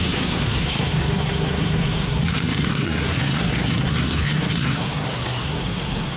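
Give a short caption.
Fish cutlets sizzling in oil in a frying pan, the sizzle coming and going in stretches.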